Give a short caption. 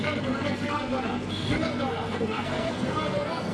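A man speaking into a corded hand-held microphone, his voice amplified, over a steady low hum.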